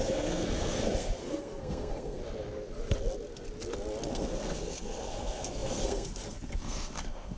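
OSET 24 electric trials bike's motor whining, rising and falling in pitch as the bike rides over a dirt trail, with a few sharp knocks from the bike over the ground. The whine fades near the end.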